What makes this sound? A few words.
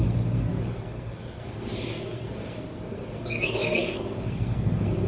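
bird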